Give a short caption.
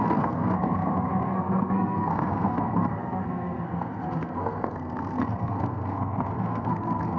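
ATV engine running steadily as the machine rides along a bumpy, leaf-covered dirt trail, with scattered clicks and knocks throughout.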